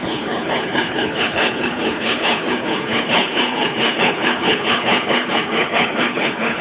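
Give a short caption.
Lionel Legacy O-gauge C&O Mallet model steam locomotive running past.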